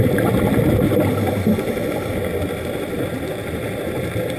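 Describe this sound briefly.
Scuba divers' regulator exhalations heard underwater.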